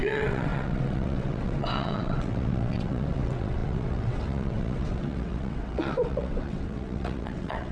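A woman gasping in surprise, with a few short breathy voice sounds and no words, over a steady low hum. A few sharp clicks come near the end.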